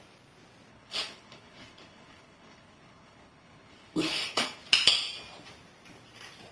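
A small dog gives two short barks, followed at once by the sharp double click of a training clicker. A single sharp click sounds about half a second in.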